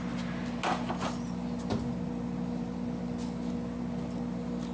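A single sharp clunk about a second in, then a lighter knock and a faint click, over a steady hum.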